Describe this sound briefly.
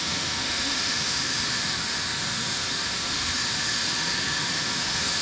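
Airbus EC135 helicopter running on the ground with its rotor turning: a steady turbine whine over a loud rushing hiss that swells slightly now and then.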